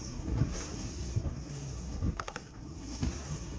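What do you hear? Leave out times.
Bass boat running at speed over chop: the outboard engine's steady drone under wind buffeting the microphone, with the hull knocking and slapping through the waves again and again and throwing spray.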